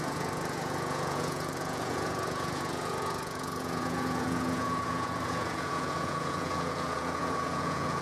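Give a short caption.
Single-cylinder Briggs & Stratton 3.5 hp engine on a 1966 Hahn push mower running steadily while cutting grass.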